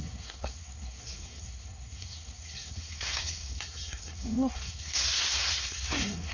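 A short splash on still water about five seconds in, where a soft frog lure is being worked on the surface, with a few faint clicks before it. A low steady rumble lies under everything.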